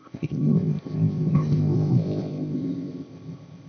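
A low, steady noise picked up through a video-call microphone, dropping in and out in the first second, swelling about a second in and fading away over the last second.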